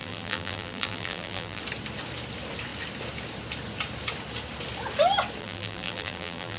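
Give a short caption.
Steady rain falling, an even hiss dotted with many sharp ticks of drops striking.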